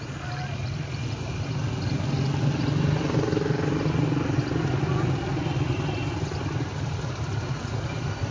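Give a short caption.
Steady outdoor street noise, mainly a motor vehicle engine running.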